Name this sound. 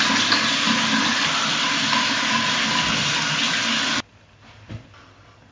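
water tap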